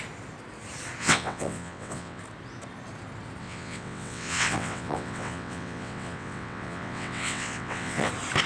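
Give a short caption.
Pages of a book being turned by hand.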